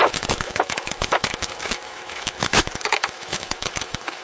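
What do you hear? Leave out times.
Ratchet and socket clicking as they are handled and fitted onto the brake caliper bolt: a run of quick, uneven metal clicks.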